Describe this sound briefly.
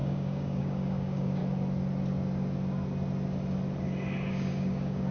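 Cabin noise of a Kawasaki C151 MRT train running at steady speed in a tunnel: a constant low rumble and hum from the wheels, rails and traction equipment.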